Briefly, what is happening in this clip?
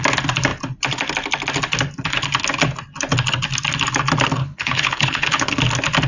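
Computer keyboard typing.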